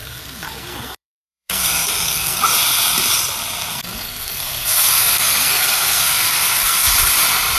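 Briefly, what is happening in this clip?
Vegetable strips frying in hot oil in an iron kadai.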